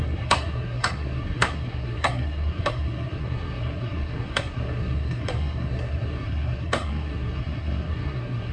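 About a dozen short, sharp clicks at uneven intervals, busiest in the first three seconds, as small screws are turned by hand into a model airplane wing, cutting their threads in the wood. A steady low hum runs underneath.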